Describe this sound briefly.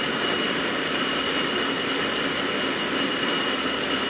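Kintetsu Ikoma Cable funicular cars running on their cable-hauled track: a steady rumble and whir of the hauling cable and track rollers, with steady high-pitched tones over it.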